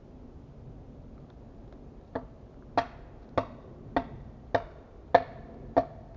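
Small axe chopping at a dry, dead standing trunk: eight sharp wooden knocks in a steady rhythm about 0.6 seconds apart, each with a short ring of dry wood, after a single faint knock at the start.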